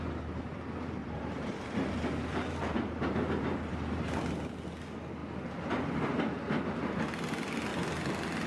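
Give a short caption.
A rail work train carrying gantry cranes and concrete sleepers rolls along the track, with a steady low hum and scattered clanks and wheel clicks from the wagons.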